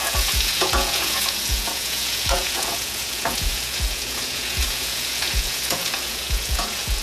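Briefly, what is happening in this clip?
Sliced onions, bell peppers and mushrooms sizzling in a skillet with a pat of butter, stirred and scraped with a spatula. A steady frying hiss runs under frequent light knocks of the spatula against the pan.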